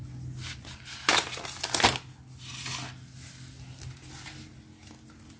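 Plastic food packaging crinkling in a few short rustles, the loudest about a second and a half and one and a half seconds in.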